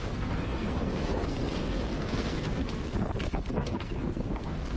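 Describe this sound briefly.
Wind buffeting the microphone during a fast downhill mountain-bike descent, with the bike rattling over rough trail.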